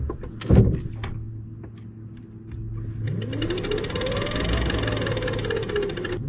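Electric downrigger motor winding, its whine climbing in pitch, levelling off and falling away again, with a rapid, even clicking over it; a steady low boat-motor hum runs beneath, and there is a single knock about half a second in.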